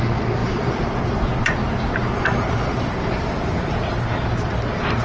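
A few light clicks of metal high-pressure fuel pump parts being handled and fitted together, the clearest about a second in, over a steady low hum.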